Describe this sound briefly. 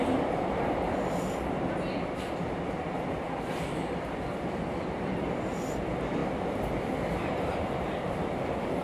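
Bucharest metro train running, heard from inside the passenger car.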